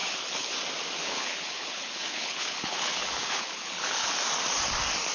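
Steady rushing outdoor noise, with a low rumble of wind on the microphone about four and a half seconds in.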